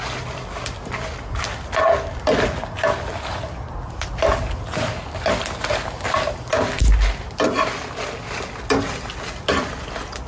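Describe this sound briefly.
Scattered knocks and clicks of kitchen items being handled.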